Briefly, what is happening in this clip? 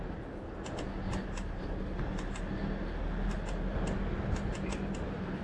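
Bicycle rolling slowly over a cracked, patched street.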